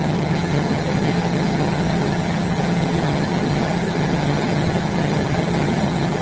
Sound effects > Objects / House appliances
A recording of my air conditioner in my room at night, can be looped